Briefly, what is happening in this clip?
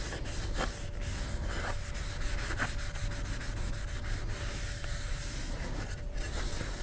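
Cloth rag wiping tung oil over a carved wooden sign in repeated, irregular rubbing strokes.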